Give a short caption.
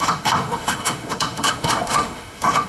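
Quick, irregular small metal clicks and taps of hand tools working among the wires and parts inside a tube radio chassis, while replacing its filter capacitors.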